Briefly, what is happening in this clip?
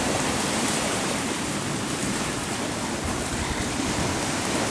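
Sea waves washing, with wind blowing on the microphone.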